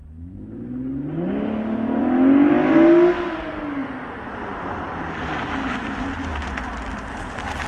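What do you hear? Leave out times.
A 2018 Camaro RS's six-cylinder engine revs up as the rear tyres spin on loose gravel in a light burnout, the revs rising and falling over a loud hiss and crackle of tyres and gravel.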